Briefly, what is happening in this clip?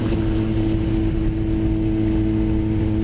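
Sport motorcycle engine running steadily at cruising speed, with wind and road rush.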